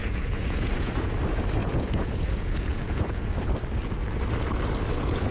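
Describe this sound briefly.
Wind buffeting the microphone of a moving mountain bike, over tyres rolling on a dirt singletrack, with scattered clicks and rattles from the bike.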